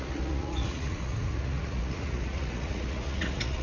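A steady low mechanical hum with an even background of outdoor noise, and a few faint clicks near the end.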